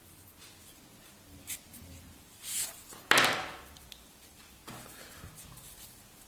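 Canvas watch straps being handled and flexed by hand: faint rustling and a few small clicks, with one loud, sudden, short noise about three seconds in.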